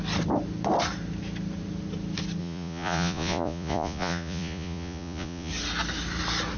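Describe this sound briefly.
Sheets of scrapbooking paper being handled and turned over in a paper pad: soft rustles, slides and taps of paper at irregular intervals.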